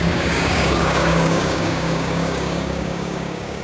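A motor vehicle going by on the road, its engine and tyre noise fading gradually away.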